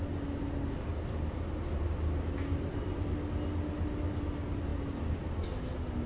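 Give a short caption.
Scania K230UB city bus heard from inside the cabin, creeping in traffic.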